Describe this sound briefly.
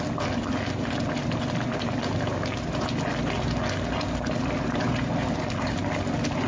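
Thick rice and vegetable porridge simmering in a frying pan, with a steady stream of small bubbling pops and a spoon stirring through it. A steady low hum runs underneath.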